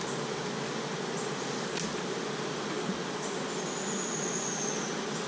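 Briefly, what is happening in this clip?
A honeybee colony buzzing steadily around an open hive as its frames are handled.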